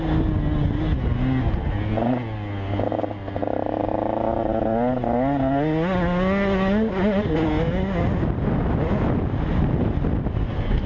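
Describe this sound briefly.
2014 KTM 150 XC two-stroke single engine being ridden hard on a motocross track. Its pitch climbs and falls again and again as the throttle is opened and shut and gears are changed.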